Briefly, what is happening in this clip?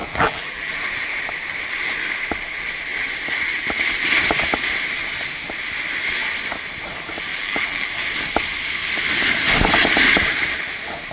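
Snowboard sliding and carving down packed snow.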